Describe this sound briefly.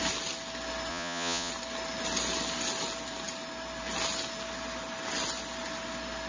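Bagless upright vacuum cleaner running with the hose in use, a steady motor whine underneath.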